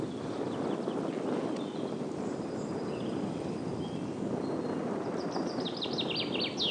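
A songbird sings one short phrase of quick repeated high notes ending in a falling flourish near the end, over a steady low outdoor noise.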